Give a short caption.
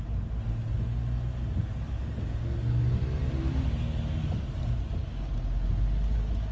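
Steady low rumble of a car in slow traffic, heard from inside the cabin: engine and road noise.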